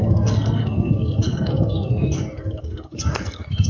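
Birds chirping and calling, short high chirps with a couple of falling whistles, over a steady low rumble that dips briefly about three seconds in.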